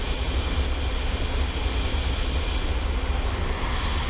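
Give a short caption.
Sport motorcycle cruising at steady speed.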